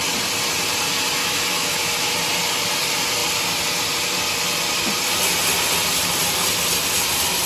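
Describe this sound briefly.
Sawmill band-saw blade running and ripping through a mahogany log: a steady mechanical whir and hiss of the cut.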